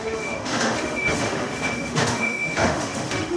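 A heavy plastic-wrapped platform-door unit is wheeled over a temporary scaffold-and-plank ramp beside the train, with rolling noise and four knocks and rattles about half a second to a second apart. A steady high-pitched whine runs underneath.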